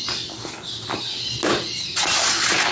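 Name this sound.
handling noise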